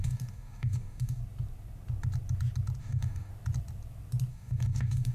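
Scattered, irregular clicks of a computer mouse and keyboard keys as a photo is edited, over an irregular low rumble.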